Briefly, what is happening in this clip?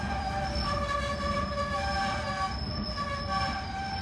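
Freight train's garbage cars rolling past over a steady low rumble, with their wheels squealing in several high, wavering tones.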